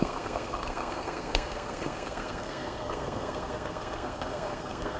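Tomato-based meat stew boiling in a pot: a steady, soft bubbling with small pops, and one brief click about one and a half seconds in.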